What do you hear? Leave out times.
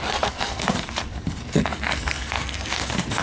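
Plastic bubble mailer crinkling and rustling as it is cut along one end with scissors and pulled open by hand, with many small irregular crackles and clicks.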